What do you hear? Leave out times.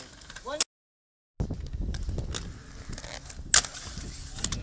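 Inline skate wheels rolling on concrete, a steady low rumble, with sharp clacks of the skates striking and grinding a concrete ledge.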